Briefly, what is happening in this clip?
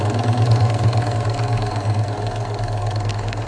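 Low, fluttering machine-like hum with a steady higher tone above it.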